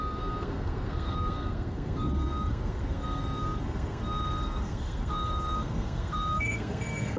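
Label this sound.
backup alarm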